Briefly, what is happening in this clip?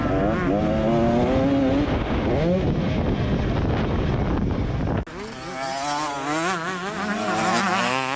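Two-stroke engine of a 2024 KTM 250 SX motocross bike, heard from its onboard camera, revving up and down over and over with throttle and gear changes.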